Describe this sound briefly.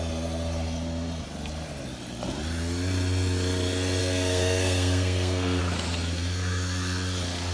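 Small dirt bike engine running while ridden.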